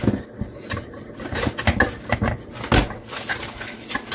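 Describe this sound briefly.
Wire whisk beating egg yolks in a stainless steel bowl.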